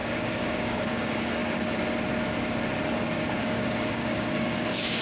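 Steady mechanical hum with a faint constant tone, like a fan or ventilation unit running. About four and a half seconds in, a louder rushing hiss joins it.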